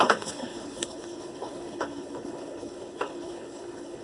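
Phone handling noise: a few faint clicks and light taps, roughly one a second, over a low steady hum.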